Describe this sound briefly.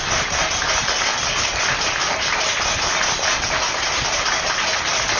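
Many people clapping their hands, mixed with steel plates being beaten.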